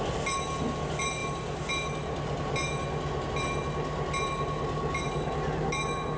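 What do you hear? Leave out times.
Ex-Southern Pacific EMD SW900 diesel switcher passing slowly with a coach in tow.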